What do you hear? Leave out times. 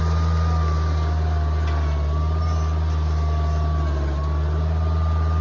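Bobcat 743 skid-steer loader's engine running steadily as the machine pushes brush with its bucket. A thin whine wavers up and down in pitch above the engine's drone.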